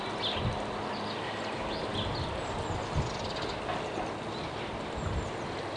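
Rural outdoor ambience with small birds chirping now and then and a few soft low knocks.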